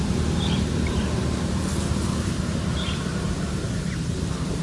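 Outdoor ambience: a steady low hum with a few faint, short bird chirps.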